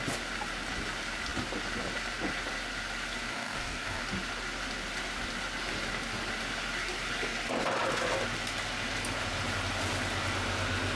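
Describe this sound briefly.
Chopped onion and chicken sizzling as they are stir-fried in a pot.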